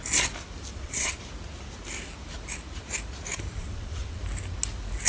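Scissors snipping through a bra strap: a series of faint, irregular snips.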